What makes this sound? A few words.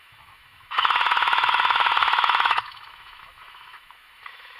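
alarm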